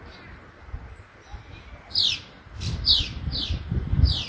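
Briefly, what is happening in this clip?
Swallows twittering around their nest.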